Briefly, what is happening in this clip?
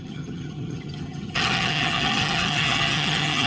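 Electric hand mixer running steadily with its beaters in a bowl, creaming shortening and molasses for gingerbread dough.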